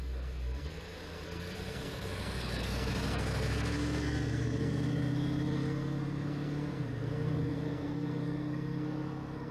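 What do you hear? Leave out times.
Cars driving past the camera at close range, their engines pulling away with rising pitch.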